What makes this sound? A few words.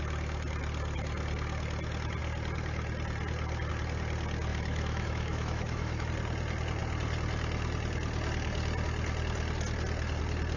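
crawler tractor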